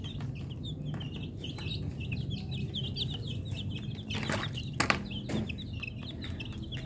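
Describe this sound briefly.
Young chickens peeping and chirping continuously in a busy, overlapping chorus over a low steady rumble, with a few sharp taps.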